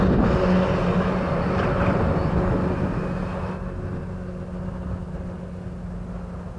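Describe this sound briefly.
Big farm tractors hauling heavy grain trailers along a paved road.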